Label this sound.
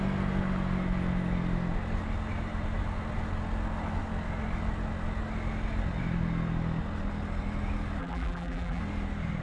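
motorcycle engine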